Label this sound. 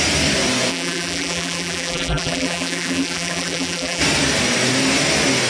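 vacuum cleaner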